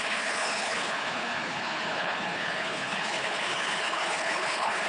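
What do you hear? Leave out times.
A pack of 125cc two-stroke TaG racing kart engines running at high revs. Several engines sound at once, their pitch rising and falling as the drivers brake and accelerate through the corners.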